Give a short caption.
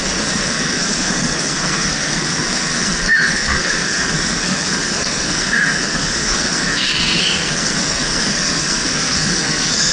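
Outdoor swamp ambience: scattered short bird chirps and calls over a steady background hiss, with a couple of sharper, louder chirps along the way.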